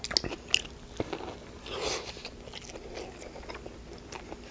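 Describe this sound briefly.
Close-up eating sounds of a person biting into and chewing a sub sandwich: wet chewing with irregular crunches and crackles, a few louder ones scattered through.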